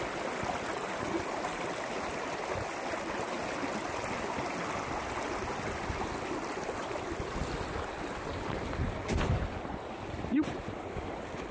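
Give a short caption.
Rain-swollen creek rushing steadily over rocks.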